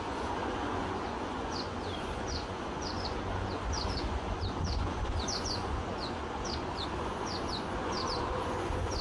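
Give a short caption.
Rushing of a fast mountain river.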